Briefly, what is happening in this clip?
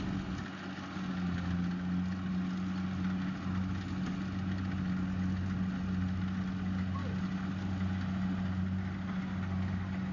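Kubota DC-70Plus combine harvester's diesel engine running steadily under load while the machine cuts and threshes rice, a loud, even drone with a low hum that pulses slightly.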